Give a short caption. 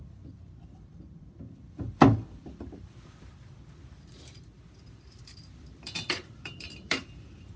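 A Harley-Davidson M8 cylinder head being set onto the aluminium plate of a flow-bench fixture and clamped down with a T-handle wrench: scattered sharp metal knocks, clinks and clicks.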